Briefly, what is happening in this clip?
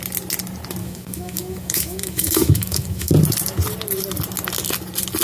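Plastic shrink-wrap film being picked at and peeled off a cardboard retail box: irregular crinkling crackles.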